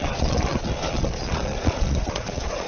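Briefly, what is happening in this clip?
Hurried footsteps on a woodland dirt trail, a run of rhythmic thumps with brush rustling.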